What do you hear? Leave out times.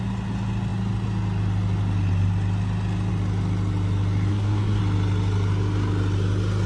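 Diesel engines of a Case 770EX backhoe loader and a John Deere tractor running close by, a steady deep engine hum with small shifts in pitch now and then as the backhoe works its arm to load soil into the trolley.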